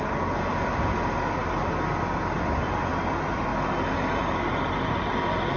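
A radio-controlled 1:8-scale hydraulic excavator working its arm, with a steady whine from its hydraulic pump. Behind it is the constant, even noise of a busy exhibition hall.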